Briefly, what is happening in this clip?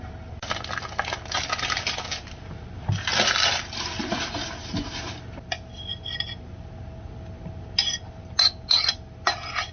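Shredded cabbage being tossed and handled in a ceramic bowl: crisp rustling and crunching in two bursts, with a run of sharp clicks and taps against the dishes in between and one louder knock late on.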